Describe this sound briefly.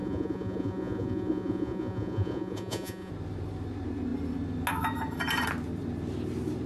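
Stainless steel bowls clinking against each other and a steel rack as one is lifted off a stack.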